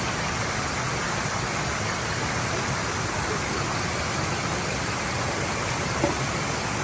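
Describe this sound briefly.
Steady rush of flowing stream water, an even hiss with no breaks.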